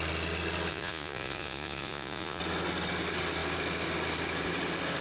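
John Deere 1025R subcompact tractor's three-cylinder diesel engine running steadily while it drives a PTO-powered offset flail mower.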